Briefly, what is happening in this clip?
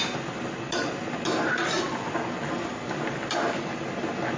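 Metal tongs knocking and clinking against an enamel pot while stirring glass noodles and vegetables in broth. There are about seven sharp taps at uneven intervals, with soft stirring and sloshing between them.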